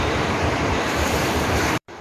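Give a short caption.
Steady rushing noise with no clear single source.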